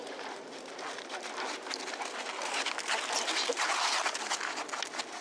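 Hoofbeats of a Thoroughbred horse ridden on arena sand, a run of muffled thuds and scuffs that grows louder in the middle, around two and a half to four and a half seconds in.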